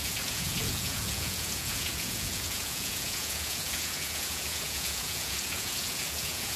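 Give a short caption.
Heavy rain pouring down on a street and parked cars, a dense steady hiss.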